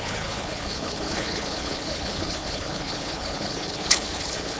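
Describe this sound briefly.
Old pickup truck's engine being started.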